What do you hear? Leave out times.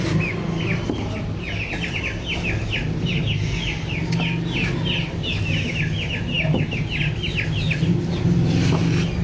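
Young chicks cheeping rapidly and without pause, many short high falling peeps overlapping, over a steady low hum.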